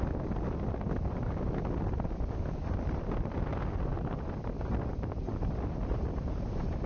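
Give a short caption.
Strong sea wind buffeting the microphone in a steady low rumble, with the wash of breaking surf swelling underneath a few times.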